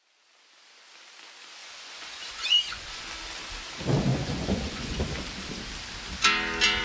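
Rain and thunder fading in from silence: a steady hiss of rain, a short sharp sound about two seconds in, and low rumbles of thunder around four to five seconds in. Near the end a plucked guitar starts playing over it.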